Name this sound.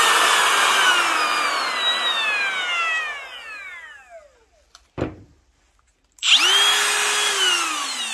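trimmer router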